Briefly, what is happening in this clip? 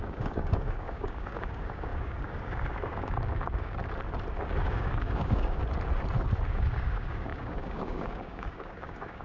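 Wind buffeting the action camera's microphone and tyre rumble from a ridden electric scooter: a continuous rushing noise with deep rumble, a faint steady hum underneath and a few sharp knocks.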